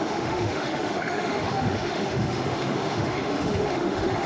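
Large military helicopter hovering close by: loud, steady rotor and turbine engine noise with a fast, uneven low flutter from the blades.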